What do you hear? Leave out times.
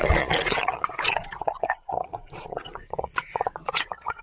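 Lake water sloshing and gurgling around a microphone that is dipping under the surface, with many irregular splashy clicks.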